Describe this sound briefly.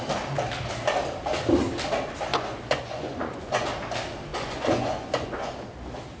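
Wooden chess pieces clacking onto boards and chess clocks being tapped during blitz play, many quick sharp clicks throughout, over a steady murmur of voices in a large hall.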